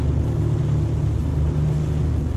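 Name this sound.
jet ski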